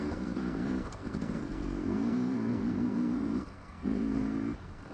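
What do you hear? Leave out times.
Husqvarna TE 250i two-stroke single-cylinder dirt bike engine under a rider, the throttle opened and closed again and again so the engine pitch keeps rising and falling.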